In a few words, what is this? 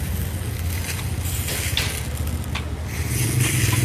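bread handling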